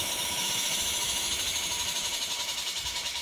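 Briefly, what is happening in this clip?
Hitachi 7.5 kW (10 hp) package air compressor running.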